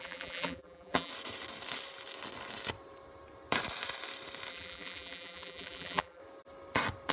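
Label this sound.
welder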